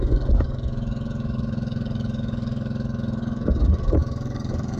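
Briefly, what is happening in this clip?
Engine of a small wooden outrigger boat running steadily under way.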